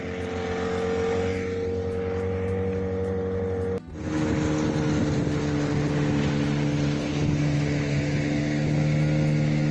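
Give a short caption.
Boat's outboard motor running steadily while the boat is under way.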